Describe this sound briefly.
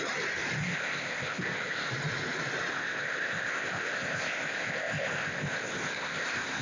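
Steady rushing of a small stream flowing over rocks.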